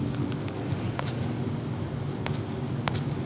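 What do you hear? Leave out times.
Steady low hum and hiss of room background noise.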